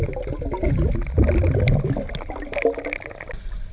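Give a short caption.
Muffled underwater sound picked up by a submerged camera in shallow surf: water surging and gurgling in waves over a deep rumble, with scattered clicks.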